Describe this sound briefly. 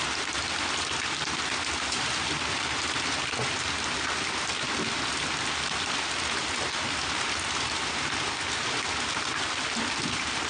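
Steady hissing noise full of small crackling ticks.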